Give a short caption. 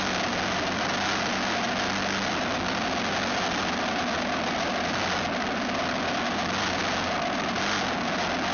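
Off-road vehicle's engine running loud and steady while under way on a trail, its pitch stepping up and down a little with the throttle.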